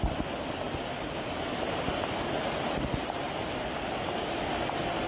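Torrential rain pouring down on a flooded street, a steady rush of noise, with a few low thumps near the start and about three seconds in.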